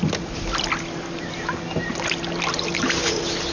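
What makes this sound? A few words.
birds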